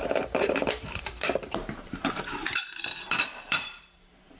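Hard-drive spindle motor and small metal parts clicking and clinking against the aluminium base as the motor is worked free by hand and lifted out. The clicks come thick and irregular, with a few sharper ones, and stop about four seconds in.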